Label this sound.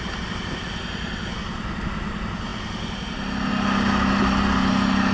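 ATV engine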